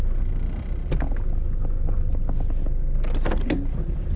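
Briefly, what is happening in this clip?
Keys jangling with clicks and knocks as the car door and ignition are handled.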